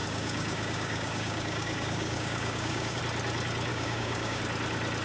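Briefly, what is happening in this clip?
Tractor's diesel engine running at a steady speed, heard close up from on board while towing a loaded water tanker, with a constant low hum and clatter.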